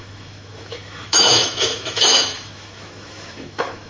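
A metal spoon clinking twice against cookware, each knock ringing briefly.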